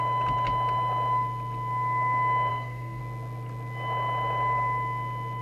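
Steady 1 kHz test tone from the loudspeaker of a Harrier CBX FM CB radio receiving a signal-generator signal, heard with its overtones, a steady low hum and background hiss. The hiss and distortion drop away twice and come back as the FM detector is adjusted during receive alignment of a badly misaligned receiver. There are a couple of faint clicks about half a second in.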